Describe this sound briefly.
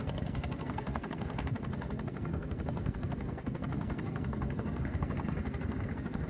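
Small boat engine running steadily, with a fast, even pulse.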